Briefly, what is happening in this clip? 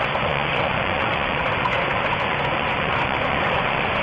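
Hailstorm: a dense, steady roar of hailstones and heavy rain pelting rooftops.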